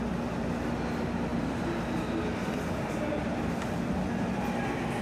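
Odakyu 3000-series electric train running steadily between stations, heard from inside the leading car: an even rumble of wheels on the rails and running gear.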